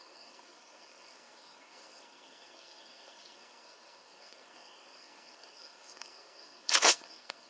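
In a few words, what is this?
chirping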